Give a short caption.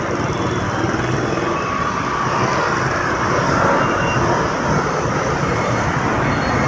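Busy city street traffic, engines and road noise running steadily, with horns tooting throughout.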